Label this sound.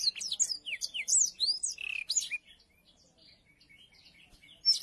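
songbird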